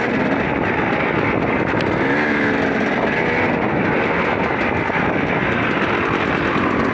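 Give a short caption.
KTM EXC enduro motorcycle engine running while riding a rough dirt trail, its pitch rising and falling with the throttle.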